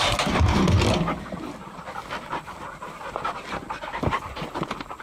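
A dog panting behind a chain-link kennel fence. The first second also holds louder handling noise, and there are light clicks and rustles.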